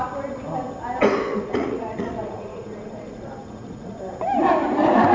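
Voices of a crowd in a hall, talking at once; the voices grow louder and busier near the end.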